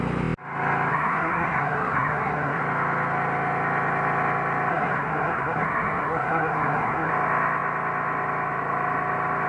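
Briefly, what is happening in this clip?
KD 580 WG Pro mini rice mill running steadily while it mills paddy, its vibrating hopper feeding the grain.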